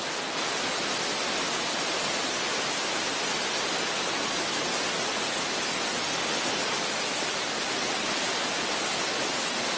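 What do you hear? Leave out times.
Loud, steady hiss like static that covers everything, with no distinct sounds from the game coming through.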